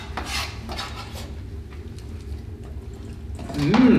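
Light kitchen handling at a table: a few faint clicks and rustles of food and utensils in the first second, then mostly a steady low hum.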